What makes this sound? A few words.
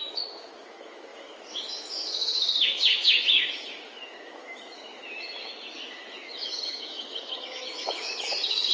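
pencil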